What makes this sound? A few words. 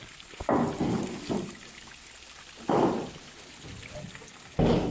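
pouring water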